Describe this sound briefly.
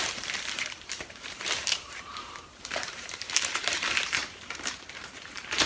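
Clear plastic rod sleeves crinkling and rustling as a fishing rod in its wrapping is handled and pulled from a bundle, with many irregular small crackles.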